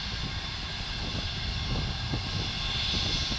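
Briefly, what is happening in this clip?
IndiGo Airbus narrow-body jet's engines running at low power while it taxis on the runway: a steady distant whine over a low rumble.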